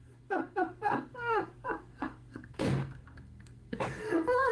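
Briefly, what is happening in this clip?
A man laughing hard in rapid repeated bursts.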